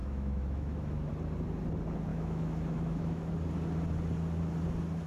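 Motorboat engine running steadily under way, with a rush of water and wind noise; the engine note drops slightly about a second in.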